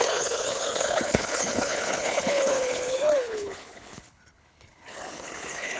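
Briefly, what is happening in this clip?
PHYWESS remote-control toy car's small electric motor and gears whirring as it drives and spins.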